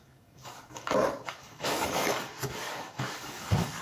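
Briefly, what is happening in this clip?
Large cardboard pizza box handled and opened on a table: sharp knocks.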